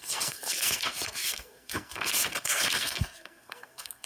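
Paper pages of a diary rustling in quick bursts as they are flipped through, with a soft bump about three seconds in.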